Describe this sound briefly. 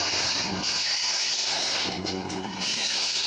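Tractor-driven cotton stalk shredder chopping cotton plants: a loud rushing noise of chopped material blown out of the chute.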